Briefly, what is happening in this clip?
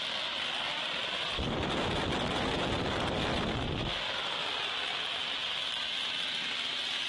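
Homemade propane-fuelled turbojet built from a turbocharger, running: a steady high-pitched turbine whine over a rushing combustion noise.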